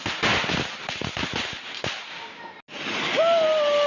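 Fireworks crackling in a dense run of rapid pops, cut off abruptly a little under three seconds in. Then a fountain firework (anar) hissing steadily as it sprays sparks, with a person's long held call over it near the end.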